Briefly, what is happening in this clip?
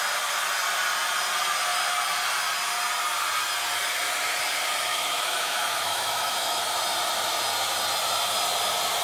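Kitfort corded stick vacuum cleaner running steadily as it is pushed over a thick shag rug, a constant motor whine with a high steady tone.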